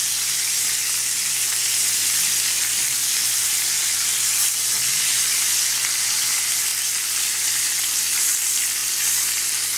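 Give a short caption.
Thick almaco jack fish steak sizzling steadily in hot oil and garlic in a cast iron grill pan.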